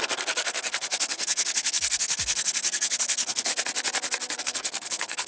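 Small pieces of hard candy pouring from a metal bowl into a plastic tub, a fast, dense clatter of hard sugar pieces hitting plastic and each other. A couple of dull thumps come about one and a half seconds in.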